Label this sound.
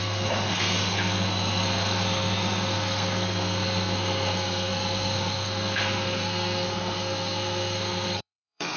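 packing machine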